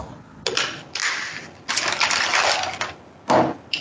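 Handling noise picked up by a microphone: irregular bursts of rustling and a few sharp clicks. A longer rustle runs between about two and three seconds in, and the loudest click comes near the end.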